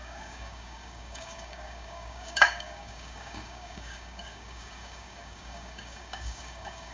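Grated carrot being scraped by hand from a bowl into a stainless steel pot: faint handling sounds, with one sharp clink of the bowl against the pot about two seconds in.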